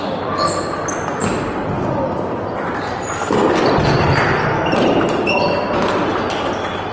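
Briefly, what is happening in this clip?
Table tennis balls striking bats and tables in a large hall: short, sharp ticks, some with a brief high ring, come from a rally at the near table and from other tables at once.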